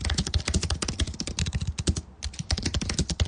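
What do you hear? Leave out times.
Rapid typing on a computer keyboard.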